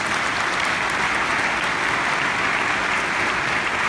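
Audience applauding steadily, a dense even clapping that holds at the same level throughout.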